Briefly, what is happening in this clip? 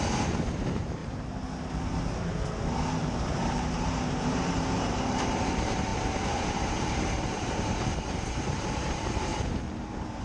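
Dirt-track stock car's engine running hard in a race, heard from inside the car.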